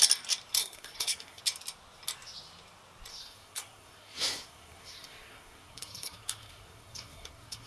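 Sharp metallic clicks and taps of bolts, washers and nuts handled against an aluminium trimmer rack bracket as nuts are started on the bolts by hand, thick in the first couple of seconds and scattered after. A low steady hum grows louder in the second half.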